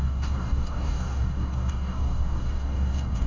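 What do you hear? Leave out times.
Handling of shrink-wrapped trading-card boxes on a desk.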